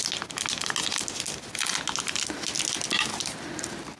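Crinkly plastic toy blind-bag wrapper being crumpled and torn open by hand, an irregular run of crackles that thins out and fades near the end.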